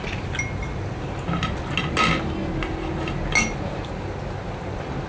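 Cutlery clinking against a plate a few times, with two sharper ringing clinks about two and three and a half seconds in.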